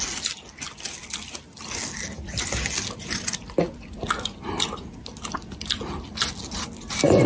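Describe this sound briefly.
Teeth biting into a slice of watermelon, from a cat and a person sharing it: irregular short crunches and chewing.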